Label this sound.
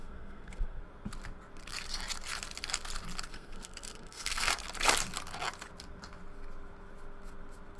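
foil wrapper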